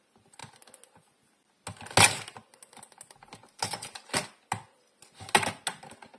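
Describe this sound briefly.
Small plastic toy doctor-kit pieces clicking and clattering against each other and a clear plastic storage box as they are handled and picked through, in irregular bursts of taps and rattles.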